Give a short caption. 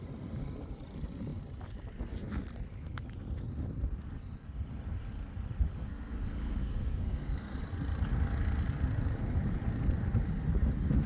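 Wind buffeting the phone's microphone: an uneven low rumble that swells and fades.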